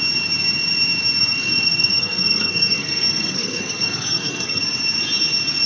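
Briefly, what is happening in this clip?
Steady outdoor background noise: an even low rumble with a constant high-pitched whine over it and a few faint chirps.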